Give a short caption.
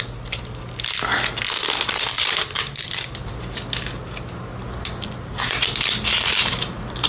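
Plastic tamper-seal band being torn off around the lid of a Ben & Jerry's ice cream pint, in crinkling, tearing bursts with small clicks.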